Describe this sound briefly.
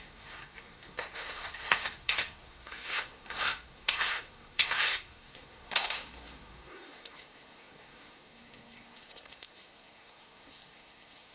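Short scraping strokes of a wood offcut passed over the skewed blade of a brand-new Lie-Nielsen No. 51 shooting board plane, each pass taking a fine shaving with the blade as set at the factory. A quick run of about a dozen strokes, a quieter pause.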